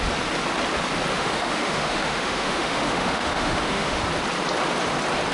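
Heavy rain falling steadily: an even hiss with scattered faint drop ticks.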